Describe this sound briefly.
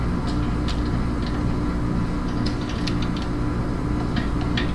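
Torque wrench ratcheting on the front brake caliper bolts as they are tightened to 70 foot-pounds: several short bursts of light metallic clicks and tool clinks over a faint steady hum.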